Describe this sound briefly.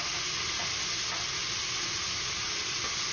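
Chopped onion, garlic, red pepper and leek frying in lard in a pressure cooker: a steady, even sizzle with a few faint pops.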